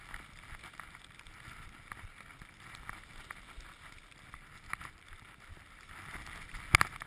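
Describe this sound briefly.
Skis running through deep powder snow.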